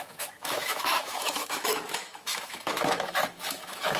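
Paperboard packaging insert rustling and scraping as a black plastic mounting plate is worked out of it, with irregular small clicks and knocks of plastic against card.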